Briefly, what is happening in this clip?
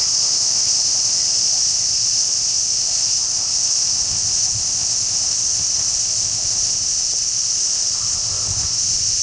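Cicadas shrilling in a steady, unbroken chorus from the trees, with a low rumble underneath.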